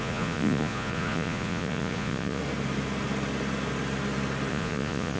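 Truck-mounted crane's diesel engine running steadily at idle, driving the hydraulic crane while the boom holds a load.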